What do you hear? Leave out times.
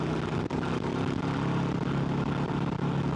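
Kawasaki KLR650's single-cylinder four-stroke engine running steadily at road speed, with wind rush and tyre noise from the gravel road.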